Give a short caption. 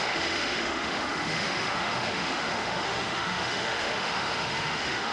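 Jet airliner engines running loud and steady.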